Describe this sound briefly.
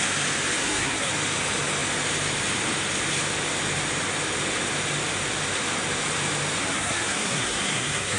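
Machinery of a circuit-board recycling plant running steadily: a constant motor hum under an even rushing noise, unchanging throughout.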